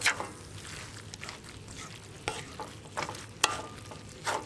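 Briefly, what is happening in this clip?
Beef and vegetables sizzling in a cast-iron skillet, with a wooden spatula stirring and scraping against the pan in quick, irregular strokes.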